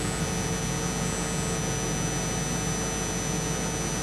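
Steady electrical hiss and hum with a thin, high-pitched whine that sets in about half a second in, and two short higher tones early on.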